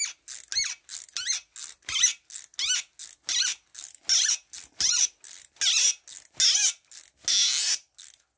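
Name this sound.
ratchet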